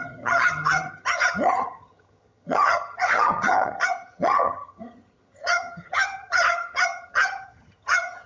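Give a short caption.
Small dogs barking excitedly.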